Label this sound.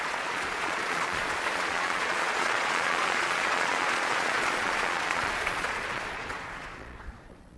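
applause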